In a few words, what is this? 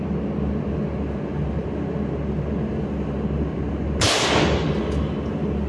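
gunshot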